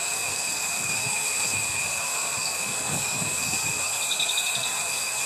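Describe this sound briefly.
Chorus of singing insects such as crickets: a steady high-pitched trilling.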